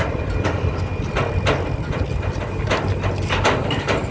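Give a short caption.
Ford farm tractor hauling a heavy cassava trailer over a rough dirt road.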